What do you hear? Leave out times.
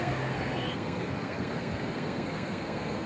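Ocean surf breaking and washing through shallow water: a steady rushing noise of waves and foam.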